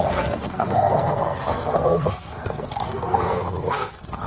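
Dogs growling in play while tugging on and chewing a stick, a rough, continuous growl that is loudest in the first couple of seconds and then eases off.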